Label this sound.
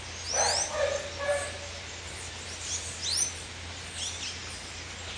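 dog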